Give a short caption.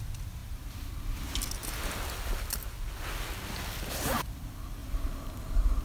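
Handling noises of small gear being set down and picked up: a few light clicks.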